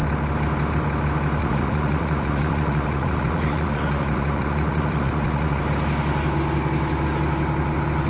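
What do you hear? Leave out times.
Bus diesel engine idling: a steady low drone that holds one pitch.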